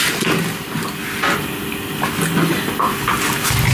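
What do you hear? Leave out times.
Rustling and crinkling of food packaging.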